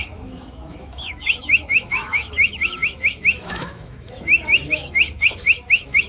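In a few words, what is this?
chicken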